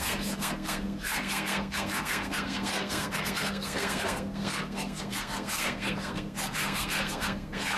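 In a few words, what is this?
paintbrush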